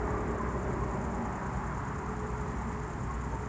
Soundscapes > Nature
The sounds of crickets, distant road, wind and dogs. Gear: - Tascam DR100 Mk3 - Rode NT4